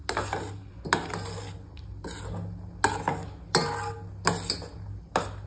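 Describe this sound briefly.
Steel spoon stirring curdled milk cooking with sugar in a steel bowl, clinking and scraping against the sides in quick irregular taps.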